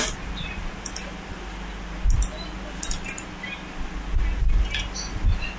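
Computer mouse clicking, single sharp clicks about a second apart, about six in all. A few dull low thumps come in between, the loudest about two-thirds of the way in.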